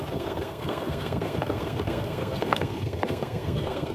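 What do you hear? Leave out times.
A car driving on a hill road, its engine and road noise a steady rumble.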